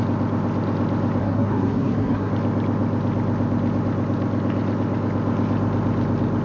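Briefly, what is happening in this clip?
Fishing boat's engine running steadily, an even low drone that holds one pitch throughout.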